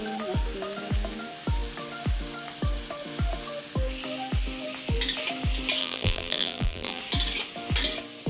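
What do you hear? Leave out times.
Sliced okra sizzling in hot oil in a metal wok while a metal spatula stirs and scrapes it against the pan.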